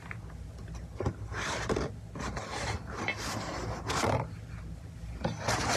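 Handling noise close to the microphone: scattered rustles, scrapes and knocks, the loudest a sharp knock about three and a half seconds in, over a low steady hum.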